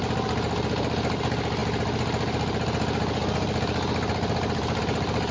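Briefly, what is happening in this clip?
Boat engine running steadily with a fast, even beat.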